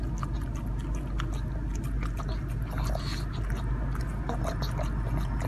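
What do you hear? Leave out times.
A pug lapping whipped cream from a small paper cup: a continual run of wet licking and smacking clicks over a steady low hum.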